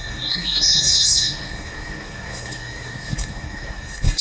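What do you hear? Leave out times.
Female double-collared seedeater (papa-capim) calling.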